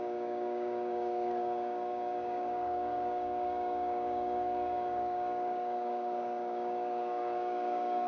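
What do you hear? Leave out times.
OYO TechStyler thermal film imagesetter running as it images a job, its film drive giving a steady whine of several pitches at once as the printed film feeds out.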